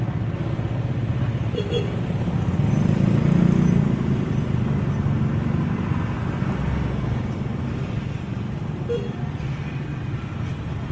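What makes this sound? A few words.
motorcycle traffic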